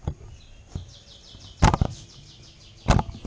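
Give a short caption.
A hand-held video camera being picked up and handled: a few faint clicks.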